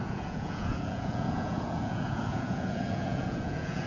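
Steady roar of a high-pressure propane burner turned wide open under a crawfish boil pot.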